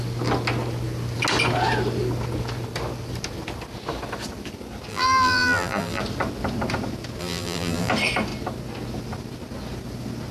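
A domestic cat meows once, a short call about four and a half seconds in, asking to be let out of the door to relieve itself. A sharp tap is heard about a second in, with a few fainter clicks scattered after it.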